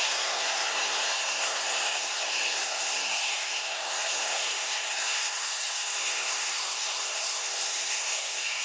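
Metabo KGS18 LTX 216 18V cordless brushless sliding miter saw, fitted with its stock 40-tooth blade, running at a steady high whine while cross-cutting a 1x12 board. Near the end the blade winds down with a falling whine and stops.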